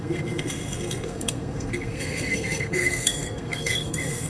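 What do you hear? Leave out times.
Glass clinking on a glass Erlenmeyer flask.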